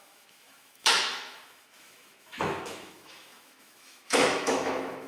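Hinged plywood wardrobe doors banging shut, four knocks in all, the last two close together. Each knock rings on briefly in a bare, echoing room.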